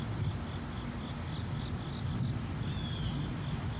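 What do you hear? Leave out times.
Steady, high-pitched insect chorus of summer crickets, one unbroken shrill tone, over a low steady outdoor noise.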